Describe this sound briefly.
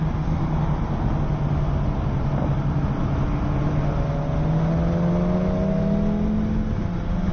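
Motorcycle engine and wind noise heard from the rider's own bike: pulling away slowly.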